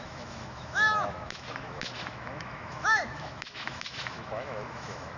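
A training whip cracks sharply four times, in two pairs about half a second apart. A short, loud cry comes just before each pair.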